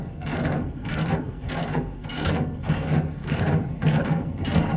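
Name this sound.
ratchet wrench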